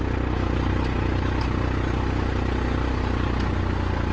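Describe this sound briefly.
Hattat 4x4 tractor's diesel engine running steadily.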